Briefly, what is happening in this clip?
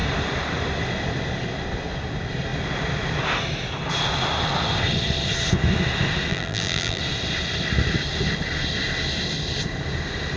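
Steady roar of jet engine and rushing air heard inside the cockpit of a two-seat F-18 in flight, with a thin steady whine above it.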